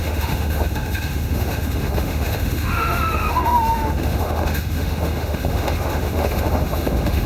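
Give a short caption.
Hooves of a pair of racing bulls trotting on a dirt track, mixed with the rattle of the light two-wheeled racing cart, over a steady low rumble.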